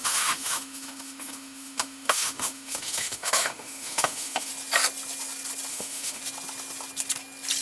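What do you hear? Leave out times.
Hand work on a plywood subfloor: scraping and rubbing against the wood, broken by many quick clicks and knocks, over a steady low hum.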